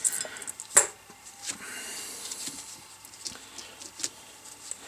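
Light clicks and knocks of steel parts being handled as a tapered roller bearing and seal are worked down over a spindle and plastic bearing adapter, with a soft scraping in the middle.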